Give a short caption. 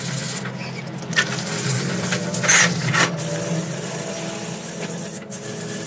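Sandpaper rubbed by hand back and forth over a rusty steel strip from an old Royal typewriter, a steady scratchy hiss as the rust is sanded off.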